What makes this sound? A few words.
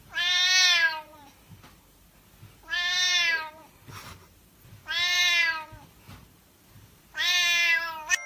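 cat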